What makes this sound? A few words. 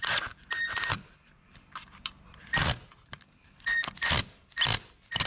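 power drill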